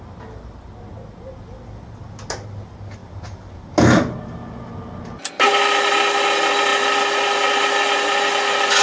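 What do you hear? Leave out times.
Horizontal metal-cutting bandsaw cutting through steel angle iron.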